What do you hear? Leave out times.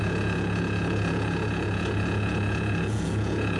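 Wood lathe running with a steady motor hum while a chisel cuts the spinning wooden blank.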